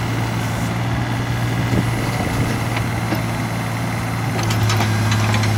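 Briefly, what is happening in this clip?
Takeuchi TB235 compact excavator's diesel engine running steadily while its boom, arm and bucket are worked and the machine swings.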